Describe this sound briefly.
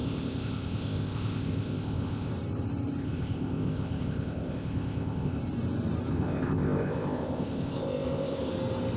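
Sany SY365H excavator's diesel engine running steadily under hydraulic load, its note rising and falling a few times as the boom and bucket work.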